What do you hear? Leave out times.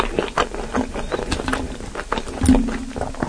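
Close-miked chewing and biting: a person eating yogurt tantuni and shredded red cabbage, with many short crunches and mouth clicks.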